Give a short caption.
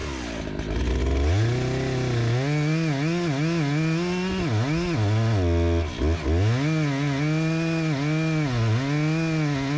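New Stihl MS 881 Magnum, a 122 cc two-stroke chainsaw, cutting through a red oak log at full throttle during its break-in, holding a steady pitch under load.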